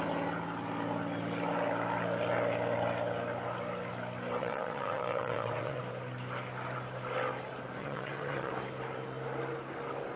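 Piston engine of a single-engine propeller fighter in flight overhead: a steady drone of several pitched tones, the pitch shifting a little as the aircraft moves through its turn.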